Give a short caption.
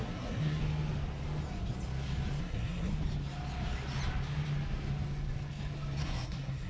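Toyota Land Cruiser 70-series (LC71) running while driving, with a steady low rumble; the engine note shifts up and down a few times.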